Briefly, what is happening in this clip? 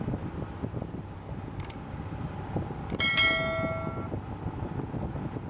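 Motorcycle engine running while riding, its pitch shifting with speed, under heavy wind noise on the microphone.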